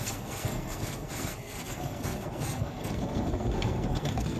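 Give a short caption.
Automatic car wash heard from inside the car: soft-cloth wash strips rubbing and slapping rapidly against the windows and body over a steady low rumble.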